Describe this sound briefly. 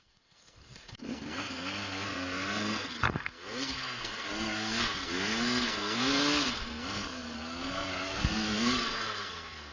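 2014 KTM XC-W 250 two-stroke dirt bike engine revving up and down with the throttle.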